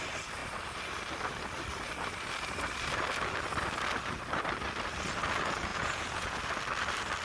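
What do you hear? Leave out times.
Steady wind noise on the microphone of a moving open vehicle, with a low rumble of engine and road noise underneath.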